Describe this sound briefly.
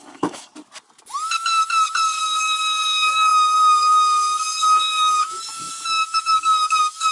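A handheld power tool's motor whining at a steady high pitch, sagging in quick repeated dips as it bites into foam.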